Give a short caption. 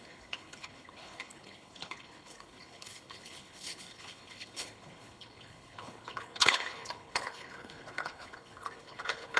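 Transmission fluid dripping from the opened CVT heat-exchanger filter housing, with scattered light clicks and scrapes as the oil filter is pulled out of its housing by hand.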